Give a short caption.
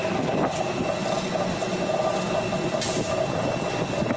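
Shot blasting machine running steadily, its electric motor giving a continuous mechanical drone with a faint high whine over it.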